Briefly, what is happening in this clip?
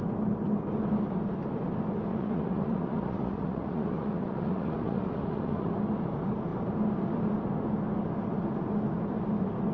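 Road and tyre noise inside the cabin of a moving Tesla Model 3, an electric car with no engine sound. It runs as a steady rush with a constant low drone underneath.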